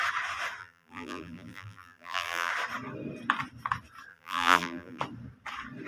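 Hands scooping and raking dry, powdery crushed brick dust, letting it pour back into the tub with a soft hissing rustle and small gritty crunches. It comes in repeated bursts of about a second each.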